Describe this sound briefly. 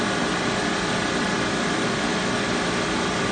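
Air-conditioning equipment running with a steady mechanical hum: a few constant tones over an even hiss, unchanging in level.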